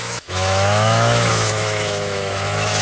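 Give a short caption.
Small two-stroke brush cutter engine running, its speed wavering up and down.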